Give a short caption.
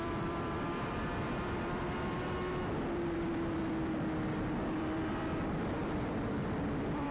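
Kawasaki Ninja ZX-10R inline-four through an SC Project S1 exhaust, accelerating through the gears.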